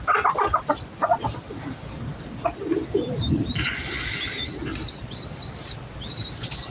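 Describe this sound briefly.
Chicken clucking.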